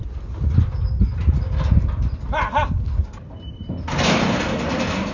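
Hooves thumping and clattering as cattle load into a stock trailer, followed by a loud rushing noise from about four seconds in.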